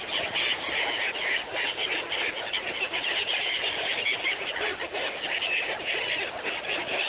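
A flock of birds calling and squawking busily, many short, high calls overlapping without a break.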